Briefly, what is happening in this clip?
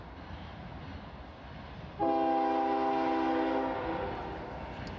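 GE Dash-9-44CW freight locomotive approaching with a low rumble.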